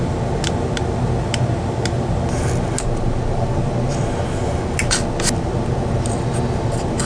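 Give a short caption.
Scattered small clicks and taps from handling a thin ribbon HDMI cable and a piece of heat shrink tubing on a cutting mat.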